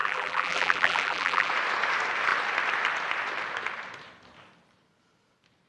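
Audience applauding: many hands clapping, dying away about three and a half to four and a half seconds in.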